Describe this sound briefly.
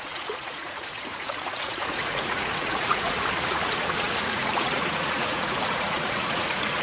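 River water rushing steadily.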